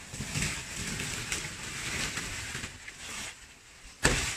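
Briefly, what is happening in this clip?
Palm fronds and brush rustling and crunching as cut fronds are pulled and dragged through the undergrowth, in several separate stretches.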